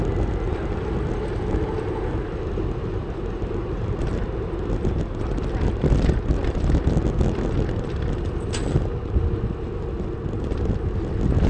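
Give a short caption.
VanMoof S3 e-bike under way.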